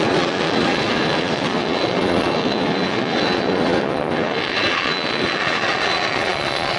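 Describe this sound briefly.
Jet airliner engines running close by: a loud, steady rush with a high whine held throughout.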